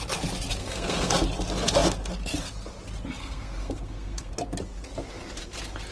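Cardboard box and packing material being handled as items are repacked: irregular rustles and light knocks, a couple louder about one and a half seconds in, over a steady low hum.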